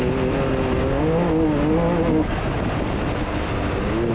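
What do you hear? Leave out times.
Can-Am Maverick X3's turbocharged three-cylinder engine at full race pace, heard from inside the open cab: the revs climb and drop again and again as the throttle is opened and lifted. Under it runs a steady rush of tyres on the dirt track and wind.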